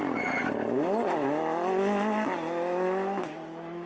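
Rally car's engine revving hard as it passes and accelerates away, the pitch climbing and dropping at two upshifts, then fading. A high steady squeal sounds briefly at the start.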